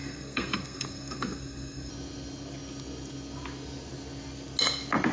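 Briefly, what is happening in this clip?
Cutlery clinking and scraping on a plate as food is moved around: scattered clicks and clinks.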